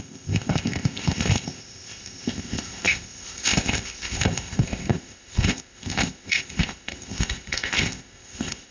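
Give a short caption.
Freshly caught river fish being dropped and tipped into a metal pan: irregular wet slaps and knocks on the metal with rustling handling between them.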